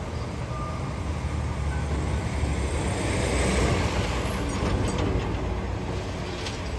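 Heavy truck hauling a steel roll-off dumpster drives past close by. Its low rumble swells to a peak about halfway through and then eases off, with a few sharp knocks just after it passes.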